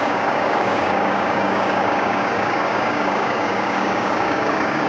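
A motor running steadily, a constant drone with a faint steady hum and no change in pace.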